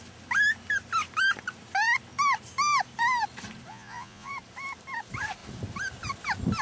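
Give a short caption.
Rat Terrier puppies a few weeks old whining and yipping in runs of short, high-pitched cries, with quieter gaps between the runs.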